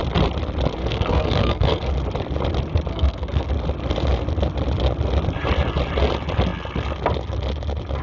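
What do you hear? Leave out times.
Loud, steady rumble of wind buffeting a moving camera's microphone, with occasional crunches from the gravel track.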